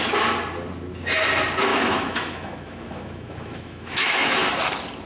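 About five short, noisy scraping sounds at irregular intervals, over a low steady hum.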